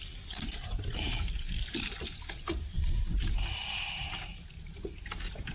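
Wind rumbling on the microphone and choppy water lapping against a boat hull, with scattered small clicks and knocks. A louder gust or splash comes about two and a half seconds in.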